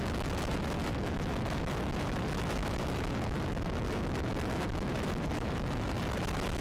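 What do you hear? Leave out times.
Loud, clipping wind rush on the microphone of a camera on a moving motorcycle.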